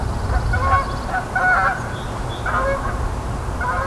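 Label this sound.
goose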